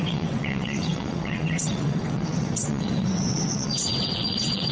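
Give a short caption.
Birdsong.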